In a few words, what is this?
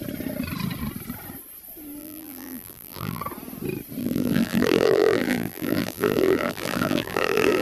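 lion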